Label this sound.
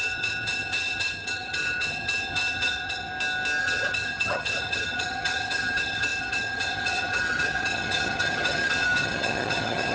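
crossing bell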